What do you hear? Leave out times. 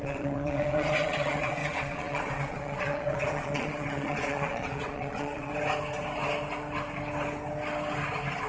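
Tractor-mounted napier (elephant grass) harvester running under load in standing grass, its cutter and blower chopping the stalks and throwing them into a trailer. A steady, slightly wavering mechanical hum lies under a dense, continuous rattle of chopped material.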